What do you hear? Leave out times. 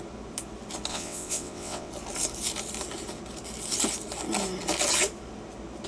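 Packaging of a Pokémon card collection box being torn open and handled.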